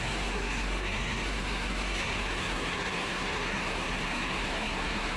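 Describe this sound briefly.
Intercity bus diesel engine idling steadily under a constant hiss.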